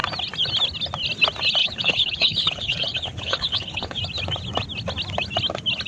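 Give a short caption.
A crowd of baby chicks peeping nonstop, a dense chorus of short, high chirps.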